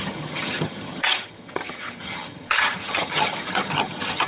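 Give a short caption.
A utility knife drawn along a steel ruler, scoring a thin sheet with a steady scraping hiss and a few sharp clicks.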